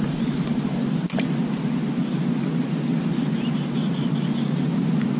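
Steady high insect drone over a low even hum, with one short sharp tick about a second in.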